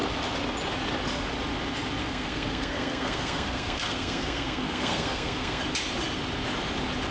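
Steady car-assembly-line factory noise: a constant machinery hum and rumble, with a few light clicks and knocks scattered through it.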